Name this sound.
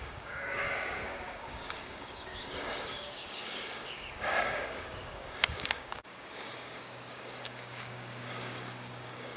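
footsteps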